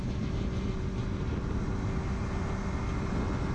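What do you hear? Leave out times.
Kawasaki ZX-6R inline-four sport bike engine running under way at a steady cruising speed, its pitch holding nearly level, over a steady rush of noise.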